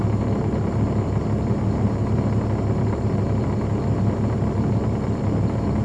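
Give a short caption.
Caterpillar C13 ACERT diesel engine of a 2009 NABI 40-foot transit bus, heard from on board, running steadily at an unchanging pitch with its engine fans off.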